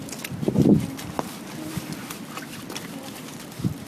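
Small boots stepping through slushy snow, with scattered sharp clicks and a brief low rustle about a second in.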